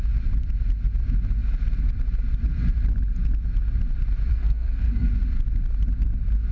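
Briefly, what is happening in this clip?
Jeep Patriot driving along a dirt and gravel track: a steady, loud low rumble of engine and tyre noise.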